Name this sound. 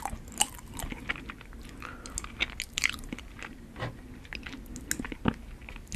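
chewing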